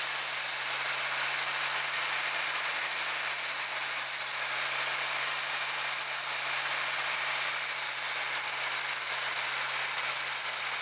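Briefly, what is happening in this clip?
Old drill press running steadily with a low motor hum while drilling steel pieces.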